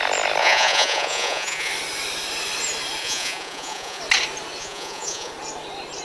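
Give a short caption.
Lyrebird giving its mimicked calls. It starts with a loud rasping burst.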